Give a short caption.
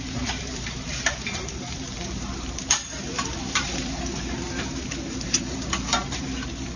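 Eggs and meat sizzling on a diner's flat-top griddle and in small egg pans, with frequent short clanks and scrapes of a metal spatula and pans against the grill, over a steady low hum.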